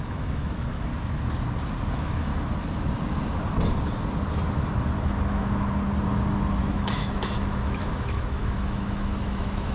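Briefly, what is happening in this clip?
City street traffic.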